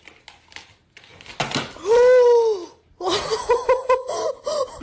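A person laughing hard at the cat: a long high-pitched squeal that rises and falls, then a run of quick breathy laughs. A few light knocks come in the first second.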